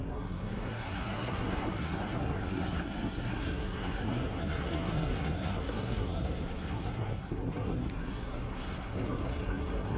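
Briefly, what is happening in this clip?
Gatoma 200 motorcycle being ridden along a road: its engine runs steadily under wind rushing over the microphone.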